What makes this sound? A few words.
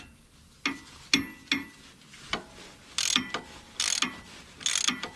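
ratchet wrench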